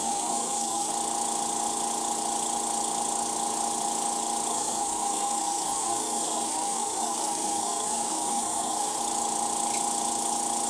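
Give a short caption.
Small air compressor running steadily: a constant motor hum with a high hiss, supplying the air pressure that forces the clear urethane into the silicone mould.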